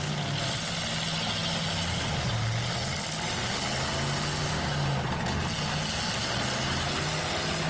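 Demolition-derby pickup truck engines running loud and steady, their revs drifting up and down.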